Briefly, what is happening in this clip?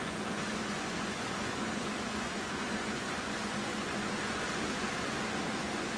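Riding inside a bus in the rain: a steady hiss of rain and wet tyres on the road over the bus's running rumble.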